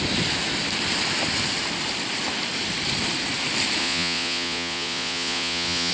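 Steady wash of small sea waves breaking over a rocky shoreline, with wind buffeting the microphone.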